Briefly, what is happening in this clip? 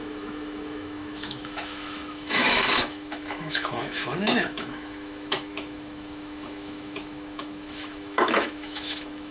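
Steady hum from an electric potter's wheel. Over it come occasional knocks and scuffs as hands press dents into a wet clay vase.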